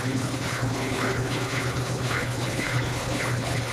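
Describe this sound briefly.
Electrolux Direct Drive top-loading washing machine spinning its tub in the drain-and-spin phase.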